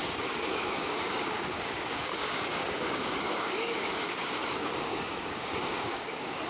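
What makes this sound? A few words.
ocean waves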